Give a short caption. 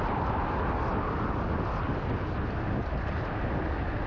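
Steady rush of wind on the microphone mixed with city traffic, heard from a moving bicycle.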